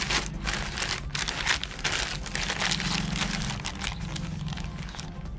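Plastic courier mailer bag crinkling and crackling as it is turned over and picked at to open it, a dense run of small rustles and crackles.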